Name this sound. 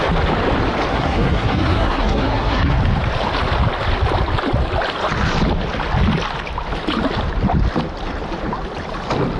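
river rapids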